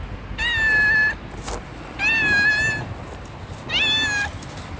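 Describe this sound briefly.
Stray cat meowing.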